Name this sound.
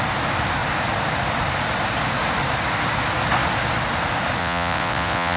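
dam spillway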